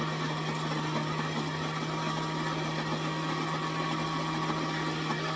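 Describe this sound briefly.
Countertop blender motor running steadily, churning a thick vinegar-based green seasoning in its plastic jar.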